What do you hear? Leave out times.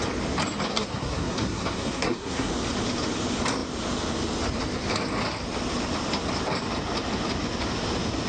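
Waves breaking and washing ashore, with wind buffeting the microphone: a steady, unbroken rushing noise with a faint low hum underneath.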